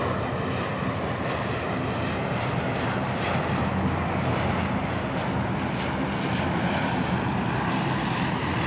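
De Havilland Canada Dash 8-400 turboprop airliner on final approach, landing gear down: its two Pratt & Whitney PW150A turboprops and propellers make a steady drone with a low, even propeller hum.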